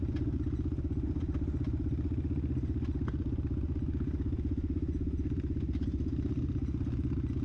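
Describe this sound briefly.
ATV engine running steadily under way, heard close up from the machine carrying the camera, its pitch stepping up and down a few times as the speed changes.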